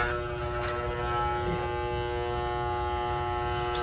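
Corded electric hair clippers running with a steady buzz while cutting a child's hair short.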